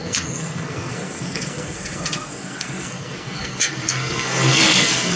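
Spoke wrench clicking on the spoke nipples of a bicycle wheel while the spokes are tightened and loosened to true the rim: sharp metallic ticks, the loudest just after the start and about four seconds in. A soft hiss rises and fades near the end, over a steady low hum.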